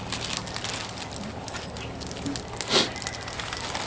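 Packing wrap and paper crinkling and rustling as they are handled, a run of short crackly rustles with a louder one about three seconds in.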